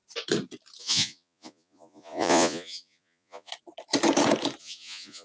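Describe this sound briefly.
Utility knife slitting the packing tape on a cardboard shipping box.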